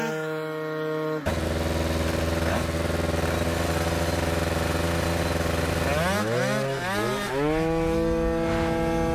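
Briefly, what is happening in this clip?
Tuned two-stroke Piaggio Zip SP scooter engine racing at full throttle, held at a high steady pitch.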